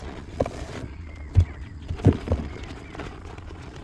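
A cardboard box being handled as a packed tent in its bag is pulled out of it: a few dull knocks and thumps with light rubbing in between.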